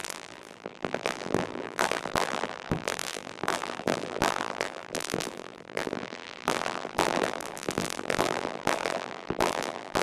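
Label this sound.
fireworks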